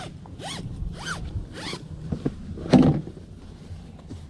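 Sleeping bag zipper pulled in four quick rasping strokes, about half a second apart, followed about three seconds in by a dull thump, the loudest sound.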